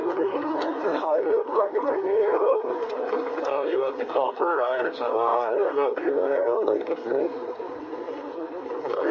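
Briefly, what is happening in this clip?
Indistinct, muffled talking heard through a thin, tinny recording, with no words that can be made out.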